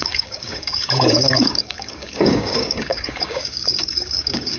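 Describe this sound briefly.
A landing net being handled and hauled over the side of a wooden boat, with water splashes and scattered knocks against the planks. A steady high insect trill runs underneath.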